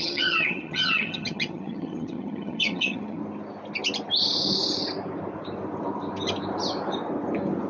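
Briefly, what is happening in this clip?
Several wild songbirds chirping and calling, short high calls coming and going.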